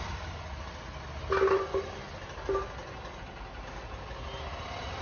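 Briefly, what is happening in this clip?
Hero XPulse single-cylinder motorcycle engine starting right away and idling steadily.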